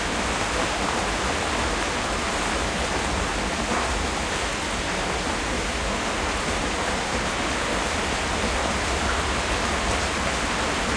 Rain Fading storm in a Yard
Heavy storm with thunderclaps that fades. This is the stereo version of a DMS recording
weather, Yard, thunderstorm, rain, lightning, storm, thunder, field-recording, Fading